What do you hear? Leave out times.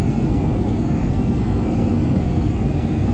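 Jet airliner cabin noise heard from a window seat during the descent to land: the turbofan engines and the air rushing past the fuselage make a steady low rumble with a faint hum.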